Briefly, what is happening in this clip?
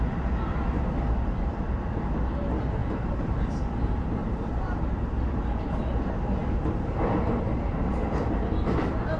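Sotetsu commuter train heard from inside the passenger car while under way: steady wheel-on-rail running noise as the train speeds up, with irregular sharp clacks over rail joints.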